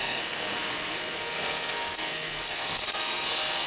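12-volt beater-bar vacuum cleaner running steadily, a motor whine over the hiss of its airflow, with a few sharp clicks as crumbs and grit are sucked up, loudest about three seconds in.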